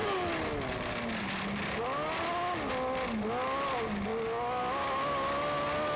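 Dwarf race car's engine heard from onboard: the revs fall for about a second and a half as the driver lifts for the turn, rise and dip twice through the corner, then climb and hold high as it accelerates out onto the straight.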